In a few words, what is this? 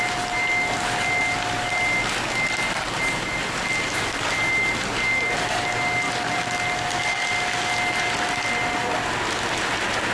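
reversing alarm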